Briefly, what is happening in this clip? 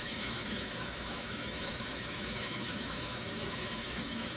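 Kitchen sink tap running in a steady stream of water.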